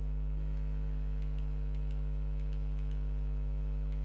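Loud steady electrical mains hum, a low buzz with many overtones, picked up by the recording. Faint regular ticks run through it.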